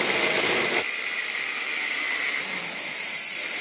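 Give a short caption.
Angle grinder with a cutting disc cutting through the sheet steel of a van's body and floor. It runs in a series of short stretches that change abruptly several times, its sound strongest in the high range.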